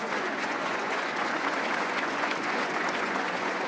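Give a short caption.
Large audience applauding, a dense, steady mass of clapping.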